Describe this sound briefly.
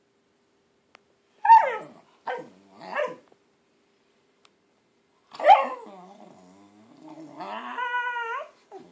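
A Miniature Pinscher barking in short, sharp barks.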